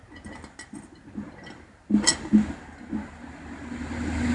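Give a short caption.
Small stones clinking and knocking against each other and the glass of a one-gallon jar as a hand arranges them on its bottom, in short separate knocks.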